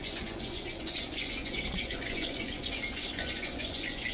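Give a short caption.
Kitchen tap left running, water splashing steadily into a sink.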